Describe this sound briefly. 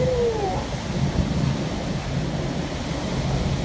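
Gale-force storm wind with heavy rain, a dense steady rushing.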